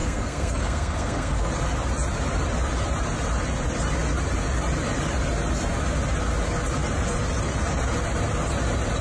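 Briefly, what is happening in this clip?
Heavy trucks' V8 engines pulling under load uphill, a low, steady rumble mixed with tyre and road noise, heard from inside a truck cab as an old Iveco Turbostar 190.48 with a tuned V8 draws alongside.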